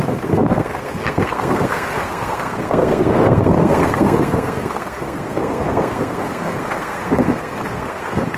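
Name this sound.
wind noise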